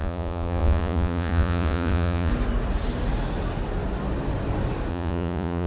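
Hyundai Super Aero City city bus, its diesel engine running close by at a stop with a steady low rumble. About two and a half seconds in there is a short hiss of air from its pneumatic brakes.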